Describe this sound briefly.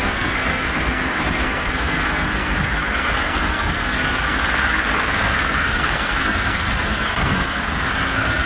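Street traffic in a jam: a steady low rumble of idling bus, minibus and car engines.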